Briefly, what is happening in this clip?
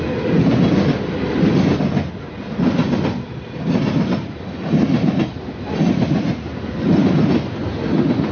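Freight train of open-top hopper cars rolling past, the steel wheels clacking over the rail joints.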